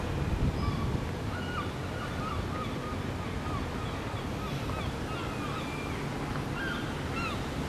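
Small birds chirping in a string of short, high calls over a steady low outdoor rumble.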